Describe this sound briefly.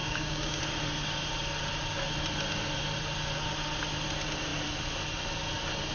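Jakobsen SJ30 surface grinder running: a steady motor hum and high whine over an even hiss, with a few light ticks.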